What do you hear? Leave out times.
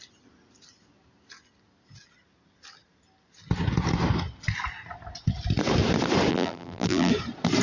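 Fireworks going off.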